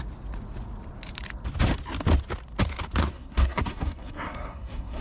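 Irregular knocks, scrapes and crackles from rotted debris being pulled off a derelict boat's engine compartment and feet stepping about on its leaf-littered deck.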